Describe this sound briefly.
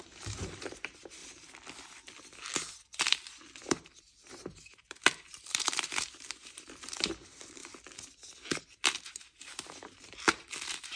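Hands crushing and crumbling blocks of gym chalk in a bed of cornstarch: irregular crunches one after another, with the squeaks of cornstarch packed and squeezed in the fist.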